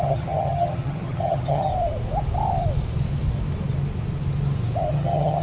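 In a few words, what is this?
dove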